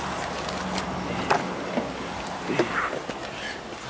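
Steady low hum of a Mitsubishi Montero Sport's engine idling, with a few light clicks and knocks of handling noise.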